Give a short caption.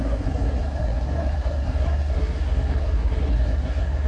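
BNSF diesel freight locomotive passing close with a steady deep engine rumble.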